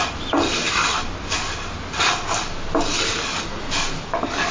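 Wooden spatula stirring and scraping vermicelli roasting in ghee in a nonstick pan: faint, repeated scraping strokes with a few light clicks of the spatula against the pan.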